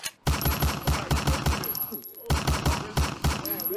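Two rapid runs of loud, evenly spaced thumps, about seven a second, sounding like machine-gun fire. The first run starts about half a second in; the second follows a short break a little past two seconds.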